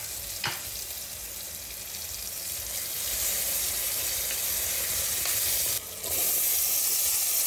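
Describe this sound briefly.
Tomato masala sizzling in an aluminium pressure cooker while diced potatoes and moong dal are stirred in with a spoon.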